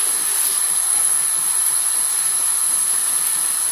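Steady hiss of cooking on a gas hob, with a pan of creamy chicken tikka masala sauce simmering.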